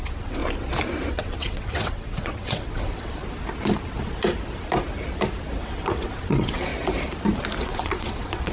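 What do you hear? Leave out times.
Thick gold slime being stretched, squeezed and folded by hand, giving sharp irregular clicks and pops as air trapped in it bursts.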